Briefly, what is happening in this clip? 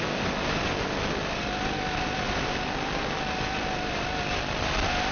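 FPV quadcopter's electric motors and propellers whining under a rushing noise, the pitch wandering up and down with the throttle.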